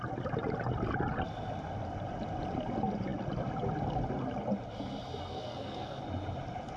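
Underwater ambience picked up by a camera in its housing during a dive: a steady, dense, muffled water rush, mostly low, with a faint higher hiss joining about a second in.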